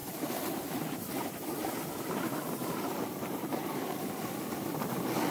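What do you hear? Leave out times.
Wind rushing over a hand-held phone's microphone while a snowboard slides and scrapes over packed snow during a downhill run.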